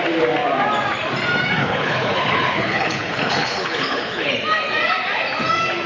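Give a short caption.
Basketball game in an echoing gym: the ball bouncing on the hardwood court amid players' and spectators' voices.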